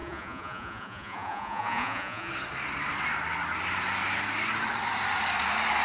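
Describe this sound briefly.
Drift cars sliding sideways: tyres screeching and skidding on asphalt while the engines rev up and down repeatedly. The sound drops and changes suddenly a few times.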